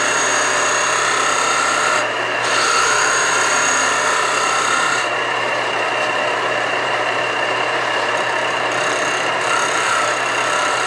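A turning tool scraping across a spinning wooden jam chuck on a wood lathe at about 1800 rpm, making truing cuts so the chuck runs true. It is a steady rasping of the tool on the wood over the lathe's steady hum.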